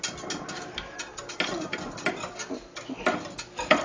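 Wire whisk stirring water, polymer crystals and food coloring in a glass quart jar, its wires clicking and rattling irregularly against the glass.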